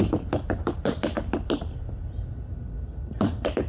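Tap shoes' metal taps striking a thin wooden board in quick rhythmic tap-dance patterns. The tapping stops for about a second and a half partway through, then starts again.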